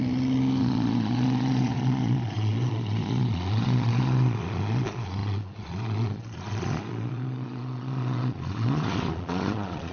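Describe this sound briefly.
Demolition derby cars' engines revving hard, several at once, their pitch repeatedly rising and falling as the cars push and ram.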